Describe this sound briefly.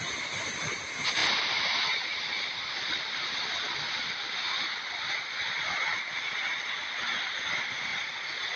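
Steady, loud rush of fast-flowing floodwater and a swollen waterfall pouring over rocks.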